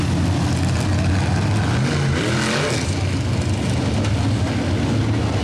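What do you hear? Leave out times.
Dirt-track modified race car engines running as the cars circle the track.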